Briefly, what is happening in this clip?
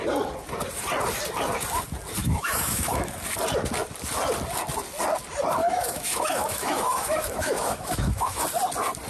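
A Rottweiler gripping and tugging on a jute bite pillow, giving short, pitched whines and vocal noises in uneven bursts, with scuffling and rustling of dry leaves underfoot.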